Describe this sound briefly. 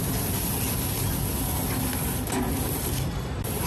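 Steady low rumble of a moving vehicle heard from inside.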